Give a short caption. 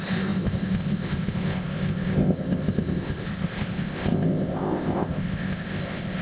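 Quadcopter motors and propellers buzzing steadily, heard up close from the camera riding on the drone.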